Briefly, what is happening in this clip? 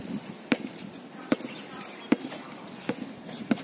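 Basketball dribbled on an outdoor concrete court.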